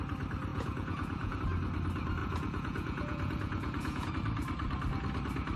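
Kubota RT-120 walk-behind tractor's single-cylinder diesel engine running steadily under load as it pulls a plough through dry soil, with a rapid, even firing beat.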